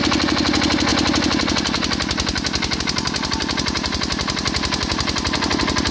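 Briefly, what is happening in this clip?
Single-cylinder diesel engine of a 7.5 kVA generator set running steadily with a rapid, even chugging.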